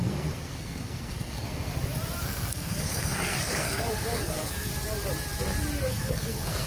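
Steady low rumble of wind noise on the microphone, with faint wavering tones over it from about one and a half seconds in.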